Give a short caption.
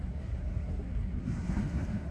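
Freight train of autorack cars rolling past at close range: a steady low rumble of steel wheels on rail.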